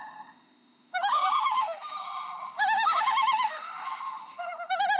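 Common loon giving quavering tremolo calls, a fast wavering laugh. Three bursts, the first starting about a second in, after a call that fades out and a brief pause.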